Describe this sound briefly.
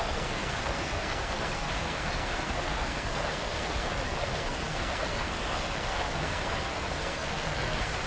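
Steady rain: an even, unbroken hiss of falling water with no change in level.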